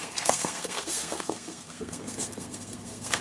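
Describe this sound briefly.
Writing on paper: irregular quick scratching strokes of a nib or pencil point moving across the page.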